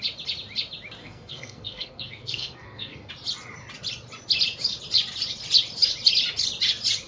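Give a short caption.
A small flock of Eurasian tree sparrows chirping in a rapid, unbroken chatter as they feed on a hanging bunch of rice ears.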